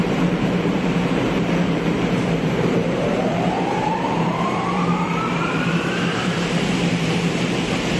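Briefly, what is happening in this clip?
Kangrim auxiliary boiler's forced-draft fan starting against the steady hum of engine-room machinery.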